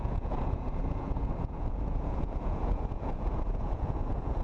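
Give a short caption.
Wind buffeting the camera microphone over a Yamaha MT-07's 689 cc parallel-twin engine running steadily at city speed, around 30 to 50 km/h.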